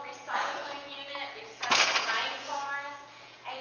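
A person speaking, with one sharp knock or clatter about two seconds in, louder than the voice, over a faint steady low hum.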